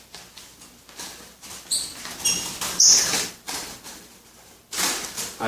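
A caged songbird giving short, high chirps, three of them within about a second starting one and a half seconds in. Near the end, a louder stretch of wing flapping and rustling as a bird flutters in its wire cage.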